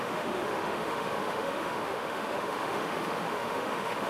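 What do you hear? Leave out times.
Vintage tram running on the steep cable-assisted funicular section of the Trieste–Opicina tramway.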